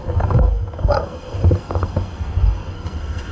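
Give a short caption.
Low rumble of wind and road noise from a moving bicycle, with frequent knocks and rattles.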